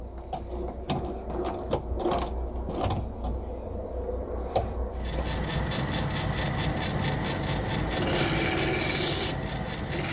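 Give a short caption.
A few light clicks and knocks.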